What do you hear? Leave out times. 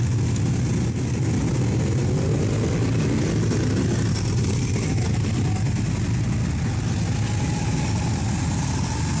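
Motorcycle engines, a mix of sport bikes and cruisers, running steadily as the bikes ride past one after another.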